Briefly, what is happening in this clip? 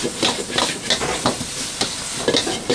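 Food sizzling as it is stir-fried in a hot pan, with a metal utensil clattering, knocking and scraping against the pan in quick, irregular strokes. A low rumble comes and goes underneath.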